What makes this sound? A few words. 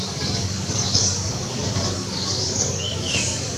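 bird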